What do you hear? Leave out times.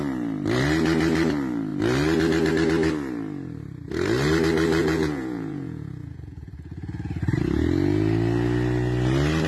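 Dirt bike engine revving.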